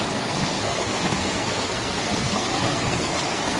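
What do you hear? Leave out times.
Small forest brook running and rippling steadily over its bed.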